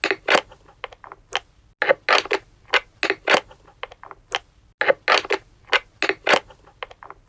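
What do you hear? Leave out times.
Sharp plastic clicks and knocks as the red plastic parts of a miniature toy barbecue grill are handled and its legs pushed into the base.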